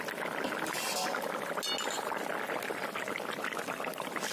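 Thin fish curry bubbling at the boil in a wok over a fire, stirred with a spatula. A few sharp metallic clinks come from metal against the pan, one near the middle ringing briefly.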